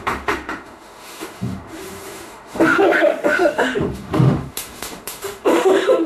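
A man coughing hard in two fits, the first about two and a half seconds in and the second near the end, from the heat of a habanero chile he has just eaten.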